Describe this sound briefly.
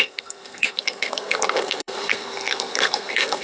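Close-miked biting and chewing of a dry, crumbly pale block.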